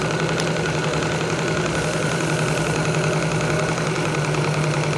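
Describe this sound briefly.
Graham TVR1A twin-cylinder vertical model steam engine running steadily on steam, with a fast, even beat.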